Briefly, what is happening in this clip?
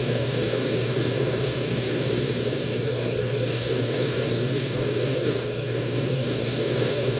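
Steady rubbing as a part of an electric fan is scrubbed clean, the scrubbing stopping briefly several times, over a steady low hum.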